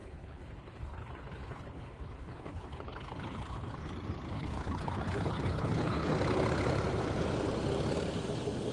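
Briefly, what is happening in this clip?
Class 37 diesel locomotive with its English Electric V12 engine passing close by.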